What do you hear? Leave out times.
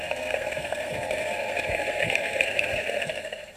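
Underwater ambience heard through a snorkeller's camera.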